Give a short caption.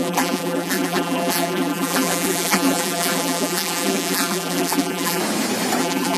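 Omelette frying in a metal pan with a steady sizzle.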